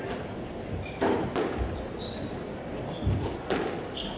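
Squash rally: a few sharp cracks of the ball striking racquets and the walls of a glass-backed court, with short high squeaks of court shoes on the wooden floor and some dull thuds of footsteps.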